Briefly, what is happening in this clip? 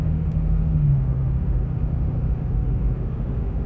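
Car driving, heard from inside: a steady low rumble of engine and tyre noise.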